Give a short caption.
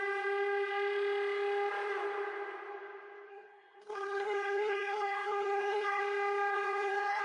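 A shofar sounded in three long, sustained blasts.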